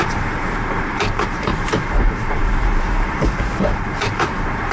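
Low steady hum inside a stopped Tesla Model Y, with about ten irregular sharp clicks from the right-hand drive stalk being pushed again and again to engage Full Self-Driving. It fails to engage while the brake is still held.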